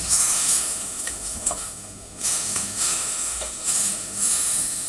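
Vegetables and chicken stir-frying in a stainless steel pot. The sizzle swells and fades about five times as a spatula turns them, with a few light taps of the spatula on the pot, over a steady low hum.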